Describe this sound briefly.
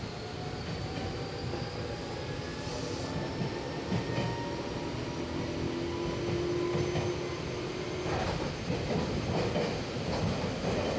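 Meitetsu 6000-series resistance-controlled electric multiple unit heard from inside the passenger car.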